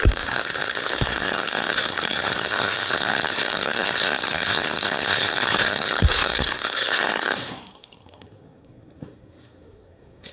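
MIG (GMAW) welding arc on galvanized steel, crackling and hissing steadily, with a few low thumps. The arc cuts off suddenly about two-thirds of the way through, leaving near silence with a few faint ticks.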